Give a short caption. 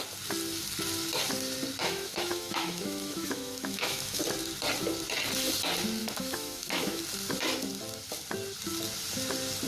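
Onions, curry leaves, pandan leaves, green chilies and a cinnamon stick sizzling in hot oil in a clay pot.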